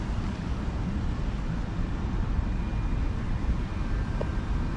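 Steady street traffic noise: a low rumble with hiss above it and no distinct events standing out.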